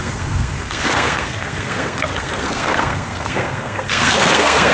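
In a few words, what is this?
waves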